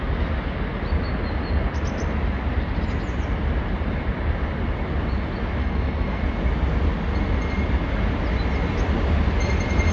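Valmet-Strömberg Sm2 electric multiple unit approaching, its running noise over a steady low rumble slowly growing louder, with a faint high whine coming in about nine and a half seconds in.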